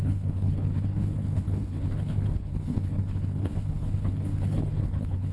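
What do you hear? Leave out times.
Caterpillar 330 excavator's diesel engine running steadily while the machine digs, heard from inside the cab as a constant low hum.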